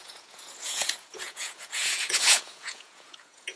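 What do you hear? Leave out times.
Steel coil spring being worked over the key on a Ferguson TED20 brake cross shaft with a screwdriver: faint, irregular metal scraping and small clicks.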